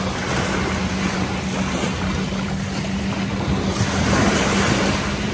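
Surf washing on a beach, with wind buffeting the microphone and a steady low hum underneath; the wash swells a little about three and a half seconds in.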